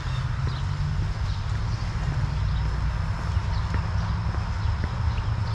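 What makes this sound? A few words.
footsteps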